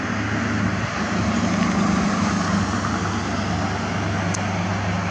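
A steady mechanical drone with a low hum, swelling a little about a second in and easing off again after about three seconds.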